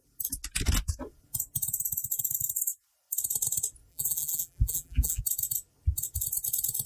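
Rapid clicking from a computer mouse and keyboard, in short bursts with a brief pause a little over two and a half seconds in.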